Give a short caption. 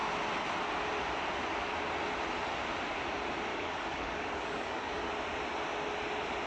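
Airliner turbofan engines running on the airfield, a loud, steady rush of jet noise.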